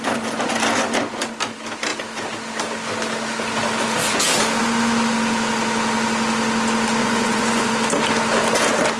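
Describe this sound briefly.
CCC integrated rear-loader garbage truck running its hydraulic packer cycle, with the engine held at raised revs and metal clanks from the packer blade.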